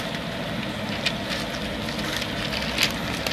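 A litter of four-week-old Goldendoodle puppies eating together from one dish, lapping and smacking at soft puppy food: a steady patter of small wet smacks and clicks.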